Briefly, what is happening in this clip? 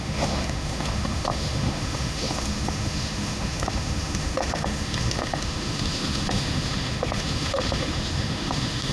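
Food frying in a pan over an open wood fire.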